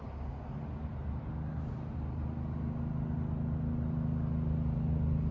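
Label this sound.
truck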